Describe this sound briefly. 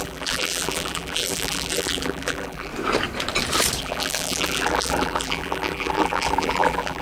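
Two people eating biryani and tandoori chicken with their hands: chewing and mouth sounds, with many short clicks scattered throughout.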